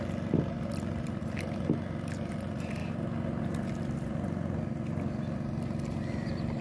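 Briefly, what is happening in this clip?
Steady hum of a boat's engine on the water.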